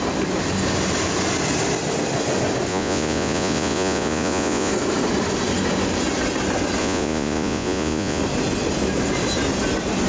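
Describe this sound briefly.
Freight train cars rolling past, the wheels clattering steadily over the rail joints without a break.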